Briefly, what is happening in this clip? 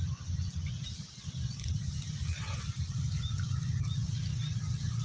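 Outdoor ambience at the water's edge.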